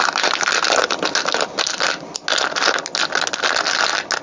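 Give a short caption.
Milk chocolate bars being snapped apart by hand into a plastic bowl: a quick, uneven run of crisp snaps, with broken squares clicking against each other and the bowl.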